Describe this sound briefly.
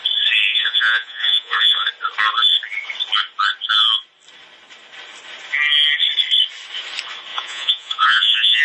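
A man's voice talking in broken phrases with pauses, heavily garbled and warbling, tinny and with no clear words: badly distorted speech.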